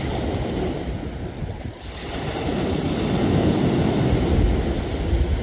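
Wind buffeting the microphone: an uneven low rumble that eases briefly about one and a half seconds in.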